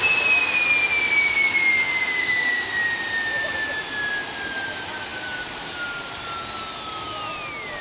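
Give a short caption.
JetJoe 1400 model jet turbine engine running: a high whine over a steady rush.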